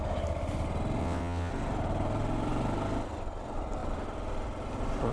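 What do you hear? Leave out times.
Motorcycle engine pulling away from a stop and accelerating to about 25 km/h, a steady low rumble that builds slightly as it goes.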